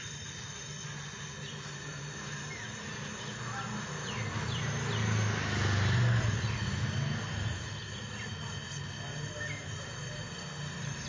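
Gas brazing torch flame hissing while it heats the copper capillary-to-filter-drier joint of a refrigerator, growing louder around the middle, over a steady low hum.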